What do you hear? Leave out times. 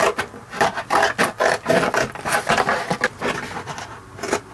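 Thin cardboard of a cracker box being cut and worked by hand: runs of rapid rasping strokes in several spells, with short pauses between.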